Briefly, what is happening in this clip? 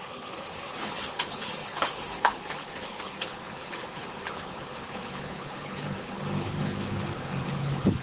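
Steady background hum, with light rustles and taps as paper sheets and board covers are slid and pressed flat on a workbench.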